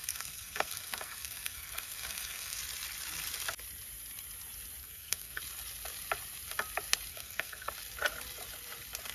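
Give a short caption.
Chopped onions and capsicum sizzling as they fry in hot oil in a pan.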